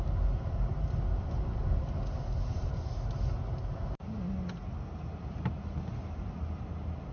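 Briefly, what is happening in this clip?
Steady low road and engine rumble heard inside a moving car's cabin.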